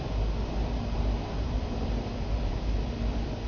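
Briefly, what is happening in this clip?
Two Goodman outdoor air-conditioning condenser units running together: a steady compressor hum and fan rush, with a slow regular pulsing in the hum.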